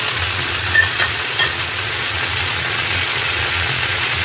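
Bell peppers and fish pieces sizzling in a wok with a little water, a steady hiss over a low hum. A few light clicks of the spatula against the wok come about a second in.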